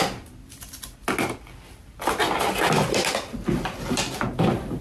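MRE tortilla pouch, a stiff foil-laminate packet, crinkling and crackling in the hands as the tortillas are pulled out and the wrapper is handled. A few scattered crackles at first, then a denser run of rustling from about two seconds in.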